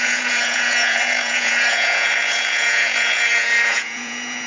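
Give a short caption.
A few faint handling clicks.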